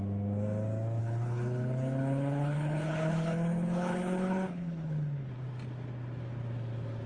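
Nissan Gazelle S12's SR20DE four-cylinder engine accelerating hard through a large cannon-style exhaust, heard from inside the cabin. The revs climb steadily for about five seconds, then the throttle closes and they fall away and settle.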